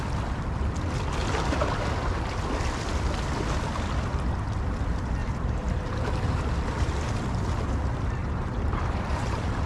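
Steady wind rumbling on the microphone over the wash of river water against the rocky shoreline, with no distinct events.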